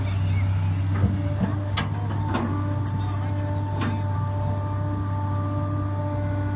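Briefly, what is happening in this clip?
Excavator's diesel engine running steadily while its bucket works into an earth bank.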